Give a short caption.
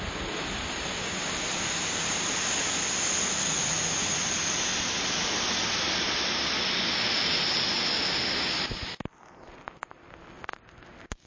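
Water spraying and drumming against the car and camera in an automatic tunnel car wash.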